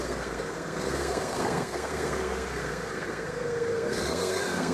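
Lada Niva's engine revving hard while it churns, stuck in deep swamp mud; a hissing rush joins about four seconds in.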